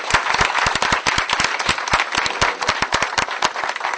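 Audience applauding: many hands clapping in a dense, irregular patter after a speech.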